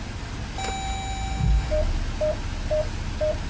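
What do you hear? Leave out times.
Jeep Grand Cherokee cabin: a single chime as the transmission goes into reverse.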